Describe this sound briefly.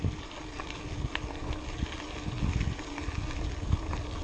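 Wind buffeting the microphone over the rumble of mountain bike tyres rolling on a dirt road, with rattles and knocks from the bike over bumps.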